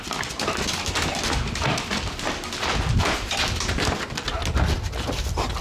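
English bulldog trotting across a hardwood floor and out through a door: a run of irregular clicks and knocks from its paws and nails.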